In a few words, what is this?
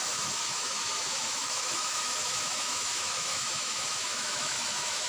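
fountain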